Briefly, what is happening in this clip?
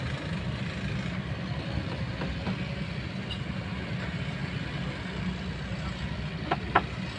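Kobelco long-reach excavator's diesel engine running steadily as the machine works.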